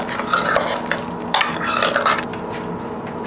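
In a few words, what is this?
spatula stirring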